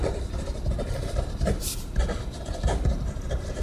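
A pen writing on a sheet of paper: faint, short scratching strokes as words are written out.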